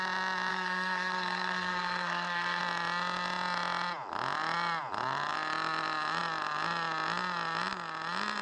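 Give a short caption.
K&B vintage nitro glow two-stroke outboard on an RC boat catching on the starter right away and running at a loud steady high-pitched idle (a racket).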